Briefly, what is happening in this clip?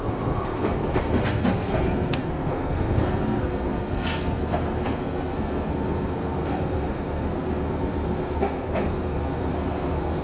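Meitetsu electric train running along the track, heard from inside the front of the car: steady rolling noise with wheels clicking over rail joints and points, and a few brief high wheel squeals.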